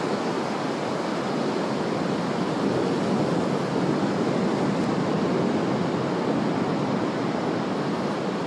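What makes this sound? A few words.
surf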